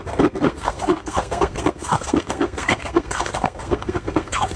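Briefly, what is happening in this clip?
Close-up crunching and chewing of a crispy puffed tartary-buckwheat snack: dense, rapid crackly crunches with each bite and chew.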